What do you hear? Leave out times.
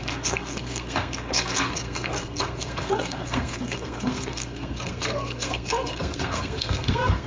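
Nubian goat kid sucking on a feeding-bottle nipple, a run of small clicking and slurping sounds.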